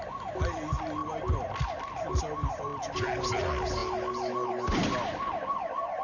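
A siren-like wail from a hip-hop track: the pitch sweeps up and down several times a second over deep, booming drum hits. A sharp hit comes about five seconds in.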